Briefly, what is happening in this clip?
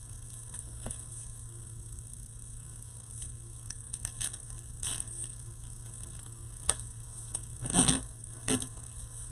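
Burlap and mesh wreath pieces rustling and crinkling as hands tuck them into a wreath board, with a few sharp clicks and knocks, two of them loudest, over a steady electrical hum and hiss.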